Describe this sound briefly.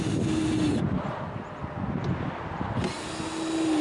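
Cordless drill driving screws into lumber.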